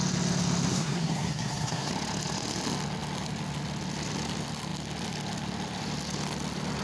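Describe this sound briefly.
Honda brush cutter's small petrol engine running at cutting speed as its spinning head cuts grass.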